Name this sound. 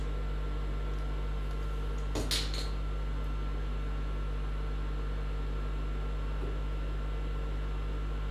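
hum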